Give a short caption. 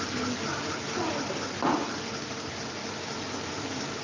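Several electric pedestal and desk fans running at once: a steady rush of air over a constant motor hum.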